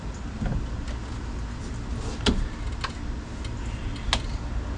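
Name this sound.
ratchet wrench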